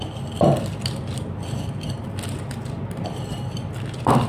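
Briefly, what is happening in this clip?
Raw rice grains scattered by hand from a ceramic bowl onto mussel shells in a terracotta dish, a faint patter of grains.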